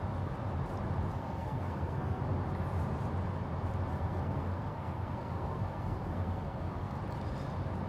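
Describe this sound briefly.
Steady road and tyre noise heard inside the cabin of a Tesla Model 3 Performance, an electric car on 20-inch wheels, cruising at about 55 mph. It is a constant rumble, mostly low in pitch, with no engine note.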